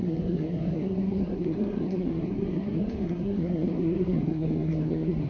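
Steady cabin noise of a jet airliner taxiing, its engines running at taxi power: an even rumble with a low, steady hum.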